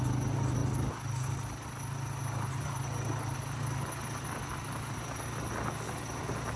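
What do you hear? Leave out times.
ATV engine running steadily while the quad is ridden.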